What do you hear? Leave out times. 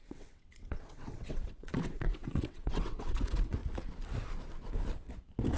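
Cardboard shipping box being opened by hand: irregular tearing, scraping and crinkling of cardboard, paper and plastic packing material.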